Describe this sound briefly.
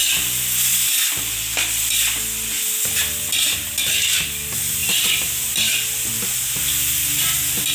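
Metal spatula scraping and tapping against a wok over and over, stir-frying bamboo shoots, bean sprouts and vegetables over a steady sizzle.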